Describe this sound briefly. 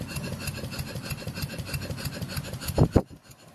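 Stuart No 4 single-cylinder model steam engine running fast on low-pressure compressed air during running-in, a rapid even rhythm of exhaust beats and clatter.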